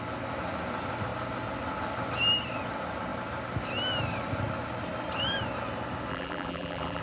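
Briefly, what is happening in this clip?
Kittens mewing.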